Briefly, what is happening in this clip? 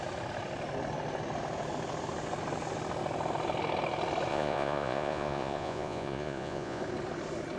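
Class 68 diesel locomotive running past with its train.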